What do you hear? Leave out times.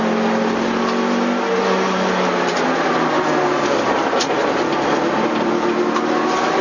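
Honda CRX EE8's 1.6 VTEC four-cylinder engine heard from inside the cabin at race pace.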